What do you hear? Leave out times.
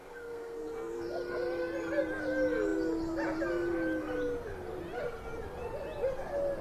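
A chorus of wolfdogs howling: several long howls overlap, some holding steady and others wavering.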